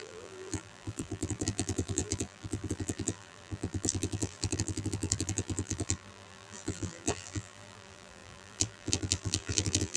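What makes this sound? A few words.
phone keyboard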